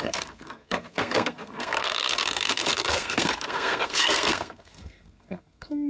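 Clear moulded plastic packaging tray crackling and clicking as it is flexed and a small figure is pulled out of it, with a run of dense crinkling in the middle.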